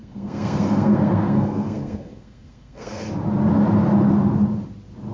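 Merrithew V2 Max Plus reformer carriage rolling in and out along its rails against the springs, one stroke about every two seconds with a short pause between strokes and a steady low hum while it moves. Short breaths come at the start of strokes.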